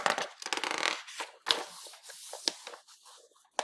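A page of a large softcover piano lesson book being turned by hand. There is a loud paper rustle in the first second or so, then softer rubbing of paper and a few light ticks as the new page is smoothed flat.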